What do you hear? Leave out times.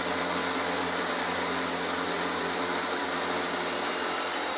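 Craftsman table saw running steadily, motor hum and blade whine with a bright hiss, as a board is passed over the blade to cut away the waste around a tenon.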